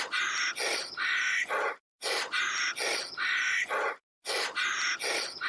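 Hoarse, raspy animal call, the same roughly two-second clip repeated three times with short silent gaps between.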